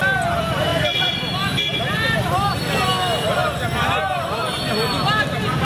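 Crowd of marchers talking over one another, no single voice clear, over a steady low rumble of street traffic.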